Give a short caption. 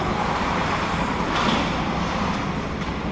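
Ice hockey rink ambience during play: a steady wash of noise from the rink and the game.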